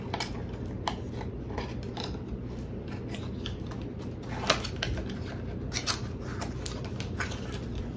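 Scattered light clicks and rustles of a perfume bottle and its cardboard packaging being handled, with a few sharper clicks about halfway through.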